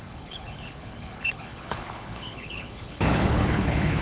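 Outdoor ambience with a few faint, short high chirps. About three seconds in, a loud, steady rush of noise cuts in abruptly.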